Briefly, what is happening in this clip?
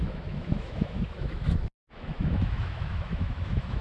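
Wind buffeting the microphone in gusts, over a wash of small waves at the shoreline.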